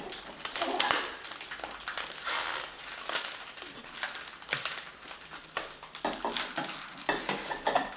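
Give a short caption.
Handling noise from unwrapping and fitting a turntable's aluminium platter: plastic wrapping rustling in uneven bursts.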